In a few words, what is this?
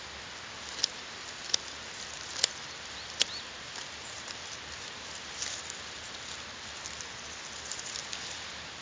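rustling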